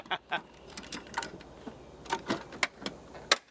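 Steel military ammo can being handled while a deck of cards is put in and the lid shut. A string of sharp metallic clicks and clanks ends in the loudest snap near the end, as the lid and latch close.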